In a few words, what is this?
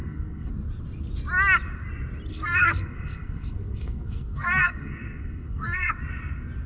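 crow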